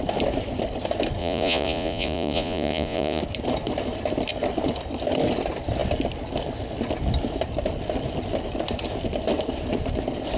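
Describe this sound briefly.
Mountain bike rolling slowly over loose rock, with tires crunching and the bike rattling.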